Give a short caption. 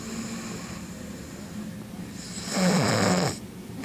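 A man snoring in his sleep.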